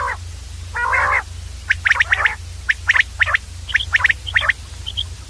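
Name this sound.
quail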